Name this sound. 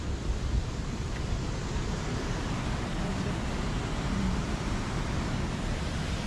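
waterfall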